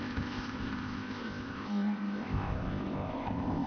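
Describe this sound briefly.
Drag-race car engine pulling hard at high revs down the strip. The pitch holds steady.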